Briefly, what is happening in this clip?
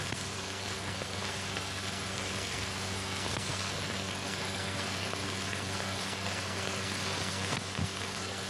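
Steady hiss and low hum of an old film soundtrack, with irregular clicks and pops scattered through it; no sound from the scene itself.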